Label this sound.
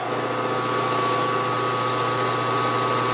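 milling machine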